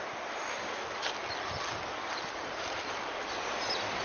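Soft footsteps on mown grass, a few dull thuds about half a second apart, with a sharp click a little over a second in, over a steady background hiss.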